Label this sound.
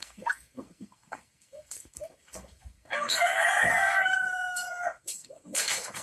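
rooster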